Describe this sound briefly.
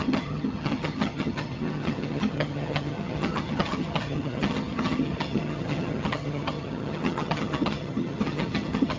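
A passenger train's coaches rolling past close by, a steady rumble with continual clickety-clack of wheels over rail joints and switches.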